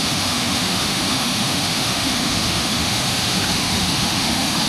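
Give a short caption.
Steady rush of a small waterfall pouring into a shallow river pool, with water moving around the legs.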